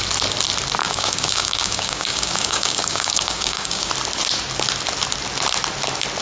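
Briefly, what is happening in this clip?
Packaging around a brush being handled and crinkled, giving a continuous stream of irregular, sharp crackles.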